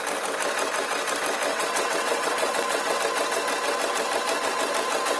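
Domestic electric sewing machine running steadily, stitching a seam along a folded fabric strip, with an even, rapid rattle of the needle.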